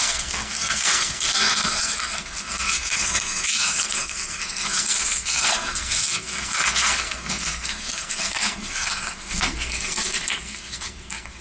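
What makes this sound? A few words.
plastic film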